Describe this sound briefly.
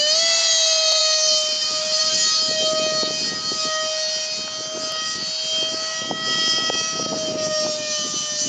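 64 mm electric ducted fan of an RC F-16 model jet, spun by a 5800KV brushless motor, whining in flight overhead.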